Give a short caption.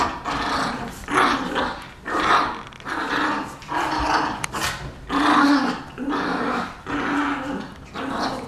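Two small poodles play-fighting, growling and barking at each other in quick repeated bursts.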